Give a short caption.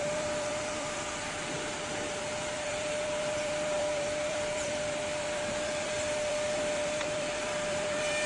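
Woodmaster WM-D200FR CNC mortise-and-tenon machine running, its spindle motors holding one steady whine over a rush of cutting and dust-extraction noise.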